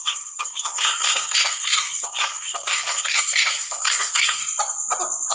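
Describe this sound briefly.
Chukar partridge calling: a rapid, uneven run of short clucking notes.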